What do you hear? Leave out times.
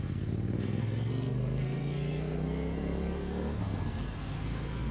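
Motorcycle engine accelerating.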